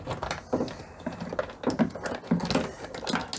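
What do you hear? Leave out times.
Irregular light clicks, taps and rustling as multimeter test probes and their leads are drawn out of a dishwasher's drying-fan connector and handled against the plastic base and wiring.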